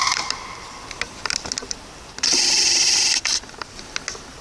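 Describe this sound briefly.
Sandhill crane calls.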